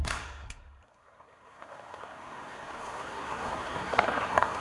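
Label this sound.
tyres on gravel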